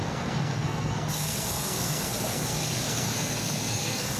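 Loud hiss of compressed air escaping, starting abruptly about a second in and cutting off sharply some three seconds later, over a steady low hum.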